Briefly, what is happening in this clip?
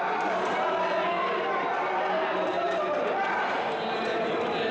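A horse-race commentator calling the race over loudspeakers, with crowd voices underneath.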